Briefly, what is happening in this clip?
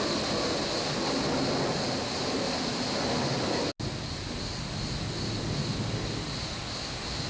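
Steady rush of a waterfall and cascading stream.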